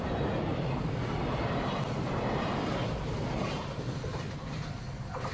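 Container wagons of a freight train rolling past close by: a steady, loud rumble and clatter of steel wheels on the rails. The sound cuts off suddenly near the end.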